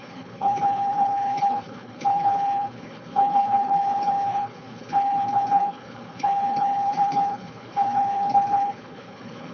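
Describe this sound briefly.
Very slow Morse code (CW) from a ham radio on 432 MHz moonbounce: a single steady tone of about 800 Hz keyed on and off in long dashes and shorter dots.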